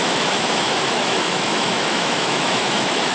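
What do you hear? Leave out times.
A tall waterfall, over 30 m high, pouring down a rock face.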